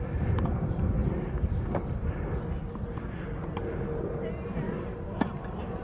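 Tennis ball being bounced and then struck with a racket for a serve: a few sharp clicks, the loudest about five seconds in, over a low wind rumble on the microphone.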